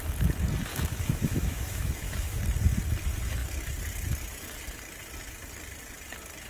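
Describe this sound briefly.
Bicycle riding along a tarmac lane.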